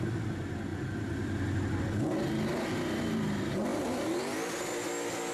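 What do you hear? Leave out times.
Ford Mustang's engine revving up and down several times at the drag-strip start line before launch.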